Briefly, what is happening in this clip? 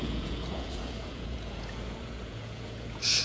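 Motorboat engine running steadily as the boat cruises past, a low hum mixed with wind buffeting the microphone.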